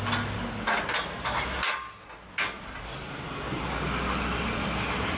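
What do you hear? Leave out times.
Sharp metal knocks and clanks from a scaffold frame being gripped and climbed, over a steady background hum.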